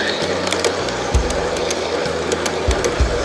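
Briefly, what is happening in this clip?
Garden-scale model train running along its track, wheels clicking irregularly over the rail joints, with a few low thumps.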